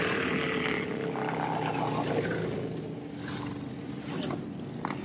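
Motorcycles riding past in a group, their engines running steadily.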